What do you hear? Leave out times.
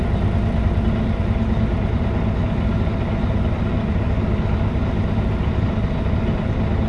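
The MAN D2866 six-cylinder diesel of a 2001 MAN NG313 articulated city bus running steadily, heard from inside the passenger cabin as a loud, even rumble.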